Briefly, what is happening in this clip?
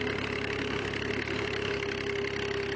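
Small farm tractor's engine running steadily while it tows a harrow across tilled soil.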